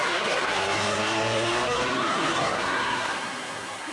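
A car passing close by on the road. Its engine hum and tyre noise swell to a peak about halfway through, then fade away.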